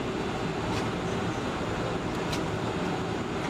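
Steady cabin rumble inside a Boeing 747-400 taxiing with its jet engines at idle, with a faint steady hum and a few light clicks.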